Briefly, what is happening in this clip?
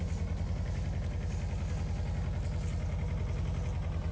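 Mahindra Jivo 305 DI tractor's diesel engine running steadily with an even firing beat, pulling a field cultivator.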